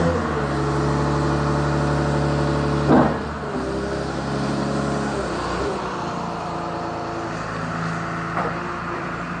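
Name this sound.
forklift engine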